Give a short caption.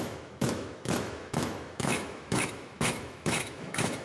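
Steady rhythmic percussion.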